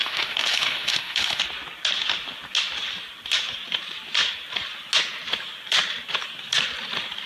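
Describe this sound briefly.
Roller-ski pole tips striking asphalt: a rapid, uneven clatter of sharp clicks from a pack of skiers, over a steady hiss.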